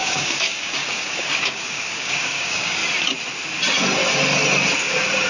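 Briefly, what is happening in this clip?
Automatic pocket-setting sewing machine running with a steady mechanical hum and a few sharp clicks.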